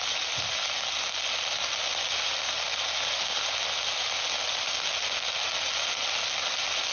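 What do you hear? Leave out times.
Chopped daikon, carrot and sausage stir-frying in oil in an enameled cast-iron pot: a steady sizzle that slowly grows louder.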